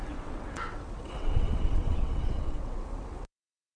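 Low rumbling noise on a handheld microphone, with a faint thin high tone in the middle. It cuts off to dead silence near the end.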